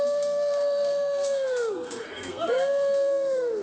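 Saxophone playing a long held note that scoops up into pitch and falls away at its end, then a second, shorter held note with the same fall-off near the end.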